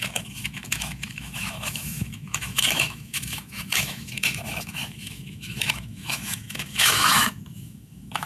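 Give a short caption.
Kitchen knife chopping through sticks of coloured chalk on a wooden board.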